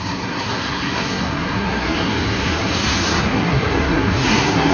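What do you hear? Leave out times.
Freight train rolling past on a curve: rumble of the cars and wheels with thin squeals from the wheel flanges.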